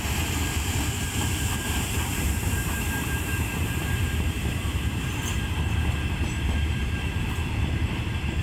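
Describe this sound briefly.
Freight train of urea wagons rolling past close by: a loud, steady rumble of wheels on rail with no let-up, with a thin, steady high-pitched wheel squeal running over it.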